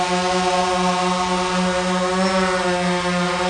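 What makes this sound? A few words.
quadcopter drone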